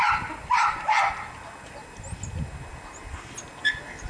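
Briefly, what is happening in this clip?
Four-week-old Jagdterrier puppies giving short, high yips and squeaks while they jostle at a shared food bowl. Some come singly and some in quick runs of three to five.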